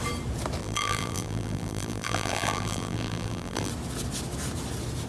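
Dough scraper scraping and knocking against a wooden cutting board while dough is gathered into a ball, a few short scrapes and taps spread apart.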